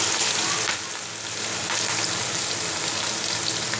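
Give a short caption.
Ginger-garlic paste, mustard seeds and cumin frying in hot oil in a steel kadhai.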